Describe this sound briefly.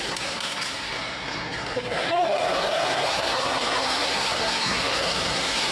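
Badminton play in a sports hall.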